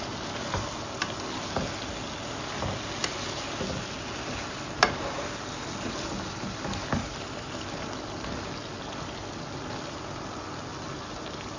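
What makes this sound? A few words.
frying vegetables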